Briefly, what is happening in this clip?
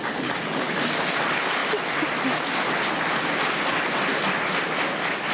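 Studio audience applauding steadily, with a little laughter in the first moment.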